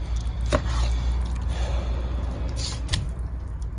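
Knife cutting a carp into steaks on a board: a few scattered taps and clicks over a low steady hum.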